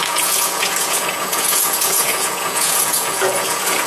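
Twin-shaft shredder running with a steady whine as its steel cutters crack and tear a hollow plastic ball, with irregular sharp cracks and clatter of plastic on the turning blades. A heavier crack comes a little before the end.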